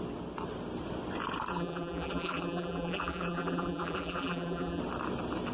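Hot water poured in a thin stream from a gooseneck kettle spout into a mug of coffee, a faint irregular trickling and splashing with small crackles.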